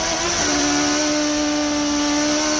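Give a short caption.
Radical RXC Spyder V8 race car's engine heard from the cockpit at speed, pulling hard with quick upshifts.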